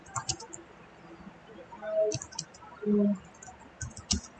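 Computer keyboard keystrokes typing a short phrase, in three quick clusters of light clicks. A brief low hum comes about three seconds in.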